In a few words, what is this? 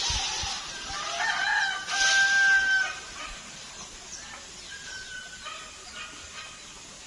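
rooster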